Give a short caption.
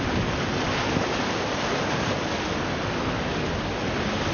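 Boat engines running through an inlet over waves and surf, with wind buffeting the microphone.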